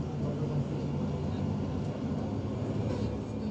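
Inside an Iveco Urbanway 18 articulated natural-gas (CNG) bus under way: steady engine drone with road rumble through the cabin.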